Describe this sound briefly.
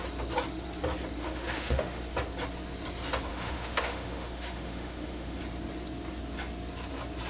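Braided cord being pulled through punched holes in stiff vegetable-tanned leather helmet plates, with the leather rubbing and scuffing under the hands: scattered soft rubs and small clicks, a few a little louder, over a steady low hum.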